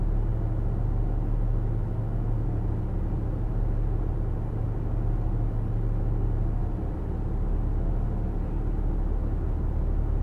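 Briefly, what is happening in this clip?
KiHa 75 diesel railcar running along the line: a steady, deep drone of diesel engine and wheels on rail.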